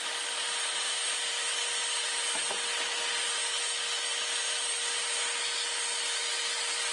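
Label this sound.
drill lathe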